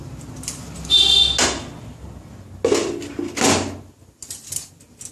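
A glass pan lid with a metal rim handled and set onto a non-stick frying pan: a few clinks and knocks, one with a brief high ring about a second in, the loudest just before four seconds, then a few small ticks.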